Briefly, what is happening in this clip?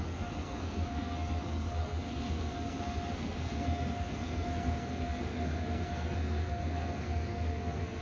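Freight train of tank wagons hauled by an electric locomotive rolling past with a steady low rumble.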